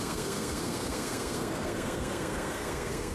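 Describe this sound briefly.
Surf breaking on the beach under a steady, loud rush of wind buffeting the microphone.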